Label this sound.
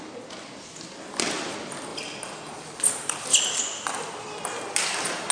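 table tennis ball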